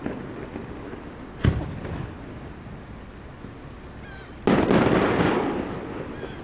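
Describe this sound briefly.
Aerial firework shells bursting with sharp bangs.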